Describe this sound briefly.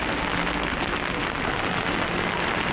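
Steady rain falling on wet city paving and street surfaces, an even hiss dotted with many small, sharp drop ticks.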